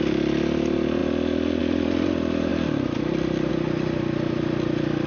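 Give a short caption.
Dirt bike engine running under way, the revs falling off briefly several times as the throttle closes and picking up again.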